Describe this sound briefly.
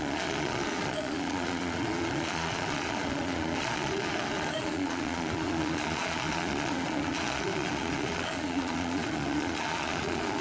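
Harsco 6700 SJ2 railway tamping machine at work: engine and hydraulics running in a steady loud din.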